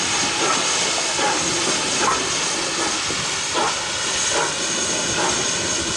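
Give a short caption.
Steam locomotive No. 520, a South Australian Railways 520-class streamlined 4-8-4, hissing steam steadily.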